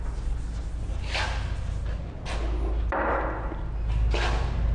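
Felt chalk duster wiping across a blackboard in a few separate short swishes, with one sharp knock about three seconds in.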